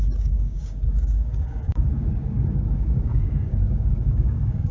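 Ford car driving at low speed, heard from inside the cabin: a steady low rumble of engine and road noise.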